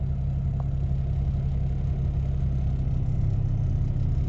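Dump truck's diesel engine running steadily at low revs, a continuous low hum heard from inside the cab.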